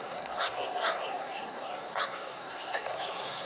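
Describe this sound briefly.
Wild birds chirping and calling in many short notes over a steady faint hum.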